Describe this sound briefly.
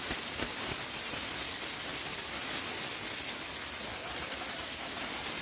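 Optima steam cleaner's wand spraying a jet of steam onto an engine: a steady, continuous hiss.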